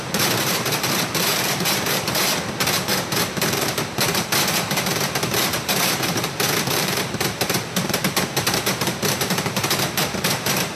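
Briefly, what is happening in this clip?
Kerala temple-festival fireworks (vedikkettu).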